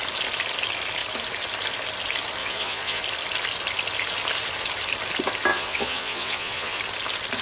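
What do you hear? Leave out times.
Marinated chicken pieces shallow-frying in hot oil and ghee in a karahi: a steady, crackling sizzle with a few sharp clicks scattered through it.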